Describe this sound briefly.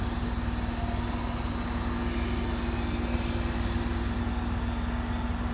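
Standing Aoimori Railway 703 series electric train humming steadily from its onboard auxiliary equipment, a low electrical tone with a faint high-pitched whine above it.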